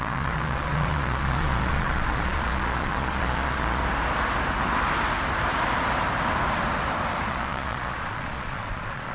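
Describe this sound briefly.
A distant motor vehicle passing by.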